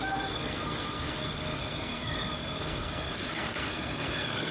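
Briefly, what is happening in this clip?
Overhead crane hoists running as they lower a large floor panel onto a steel chassis.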